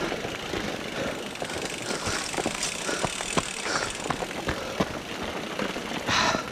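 Mountain bikes ridden in a crowded pack over a rough dirt track: a steady rattle of bike parts and tyres on dirt and gravel, with many small clicks and knocks. A brief louder burst comes near the end.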